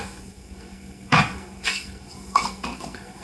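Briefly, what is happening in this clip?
Measuring spoon and baking-powder can handled over a mixing bowl.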